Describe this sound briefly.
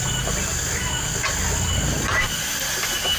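Steady insect chirping in the background, one of them pulsing evenly.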